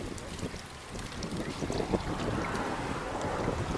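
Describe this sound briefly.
Water splashing and sloshing as salmon smolts are netted and shifted in mesh baskets through tubs of water, with wind rumbling on the microphone.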